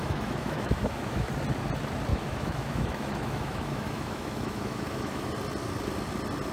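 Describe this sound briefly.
Rheem central air-conditioning condenser unit running: the outdoor fan and Copeland Scroll compressor make a steady hum and whoosh.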